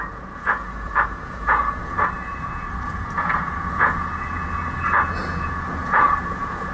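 Sound-decoder steam chuffs from a model GWR 0-6-0 tank locomotive's small onboard speaker as it runs at a low speed step, about two chuffs a second at first, then further apart, over a steady faint whine.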